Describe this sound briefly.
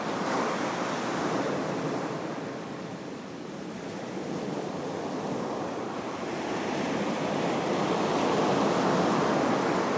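Ocean surf breaking and washing up a sandy beach.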